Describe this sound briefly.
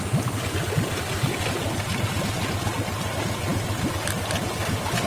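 Water splashing and gurgling in a netted fish pond, over a steady low machine hum.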